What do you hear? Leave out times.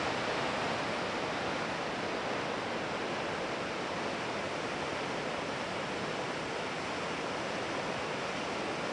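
Ocean surf breaking, a steady, even wash of noise.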